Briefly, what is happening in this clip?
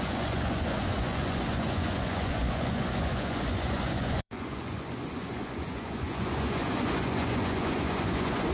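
Clear mountain stream rushing over rocks in small rapids, a steady sound of moving water.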